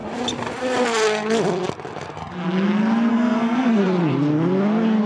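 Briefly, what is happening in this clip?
Rally cars' turbocharged four-cylinder engines at full throttle as they pass close.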